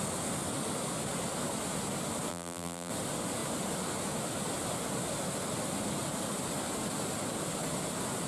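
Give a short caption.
A waterfall rushing steadily, heard at close range: white water pouring over a rock ledge into a churning pool, an unbroken roar without change.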